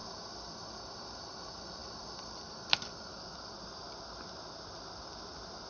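Gas torch flame hissing steadily while it heats the band for silver soldering. A single sharp click sounds about two and a half seconds in.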